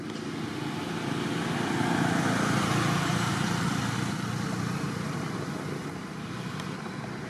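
A motor vehicle's engine running as it passes, swelling about one and a half seconds in and fading after five.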